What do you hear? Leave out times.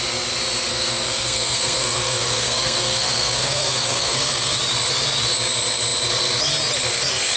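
Parrot AR.Drone 2.0 quadcopter's four electric motors and propellers whining steadily in flight.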